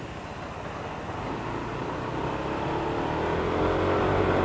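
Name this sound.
scooter engine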